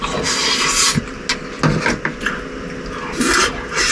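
A man chewing a mouthful of rice and tteokgalbi close to the microphone, with a few light clicks of a fork and plate.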